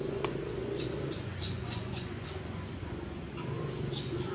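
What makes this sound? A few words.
animal calls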